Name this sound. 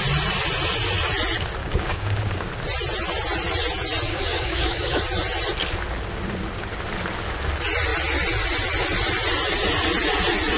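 spray can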